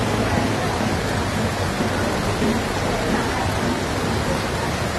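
Heavy rain pouring down, a steady, dense hiss with no breaks.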